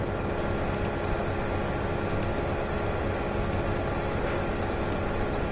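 Steady hiss with a faint low hum underneath, unchanging throughout: background noise of the recording, with no speech.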